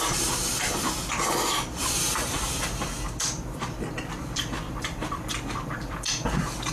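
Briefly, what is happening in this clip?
A person eating udon noodles close to the microphone.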